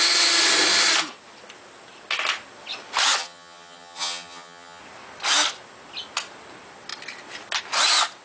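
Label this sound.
cordless drill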